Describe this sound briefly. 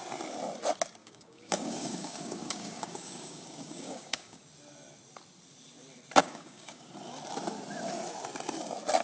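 Skateboard wheels rolling over concrete in spells, broken by several sharp clacks of the board hitting the concrete.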